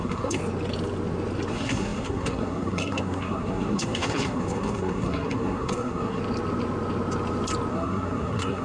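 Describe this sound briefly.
A person eating with a fork: chewing.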